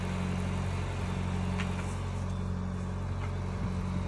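An engine running steadily at idle, a low, even hum with a drone that swells and fades about once a second.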